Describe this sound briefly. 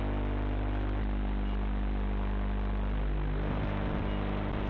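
Eachine Racer 250 Pro racing quadcopter in flight, heard over the FPV video link.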